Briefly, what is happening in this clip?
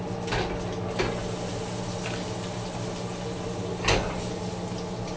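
A few short knocks of cookware and utensils, three in all.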